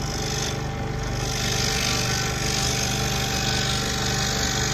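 Scroll saw running steadily, its blade moving rapidly up and down with a fast, even rhythm as it cuts through a thin wooden board.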